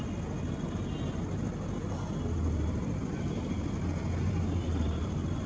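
Steady low rumble of city traffic, with a deeper hum growing stronger about halfway through.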